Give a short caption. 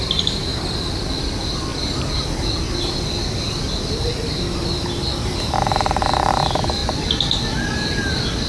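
Crickets chirping in a steady, fast, high-pitched pulsing trill over a low background hiss.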